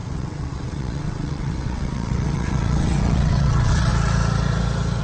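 A motor vehicle passing, a low engine rumble that swells about halfway through and then eases off.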